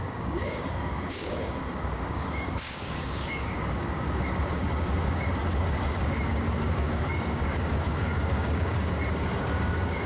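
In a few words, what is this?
freight train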